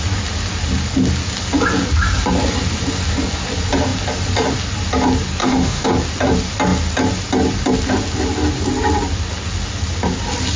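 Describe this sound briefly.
A dosa frying on a hot flat griddle: batter crackling with many small pops.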